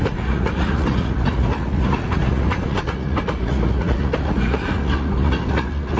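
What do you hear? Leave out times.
Boxcars of a Pan Am Railways freight train rolling past: a steady rumble of steel wheels on rail, with repeated clicking as the wheels cross rail joints.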